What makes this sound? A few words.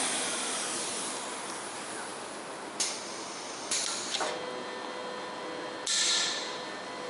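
platesetter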